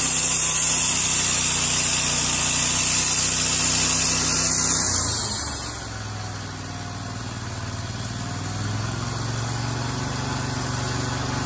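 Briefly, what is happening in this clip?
Wood-Mizer LT30 Hydraulic band sawmill running steadily.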